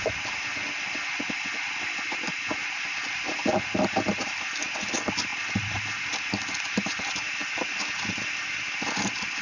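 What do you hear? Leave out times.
A knife scraping, cutting and tapping on a plastic cutting board while a fish is cleaned and cut up, making many short, irregular clicks and knocks with some crinkling of foil.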